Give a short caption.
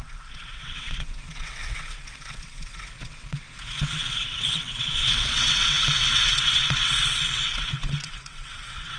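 Wind buffeting a helmet or body-mounted camera microphone during a downhill ski run, with the hiss of edges sliding over packed snow.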